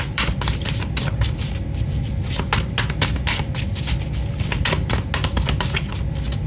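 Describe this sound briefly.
A tarot deck being shuffled by hand: scattered short card clicks and rustles, irregular and continuing throughout, over a low steady hum.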